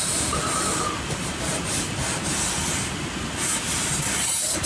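Black marker pen drawing on sketchbook paper: faint scratchy strokes, a few a little louder near the end.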